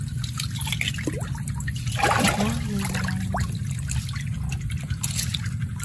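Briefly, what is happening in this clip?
Shallow water dripping, trickling and splashing as hands feel through it for freshwater clams, with many small splashes and a steady low rumble underneath.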